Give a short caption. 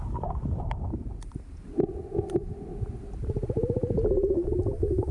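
Underwater sound of a river recorded by a submerged camera: a constant low rumble of moving water, with a few sharp clicks.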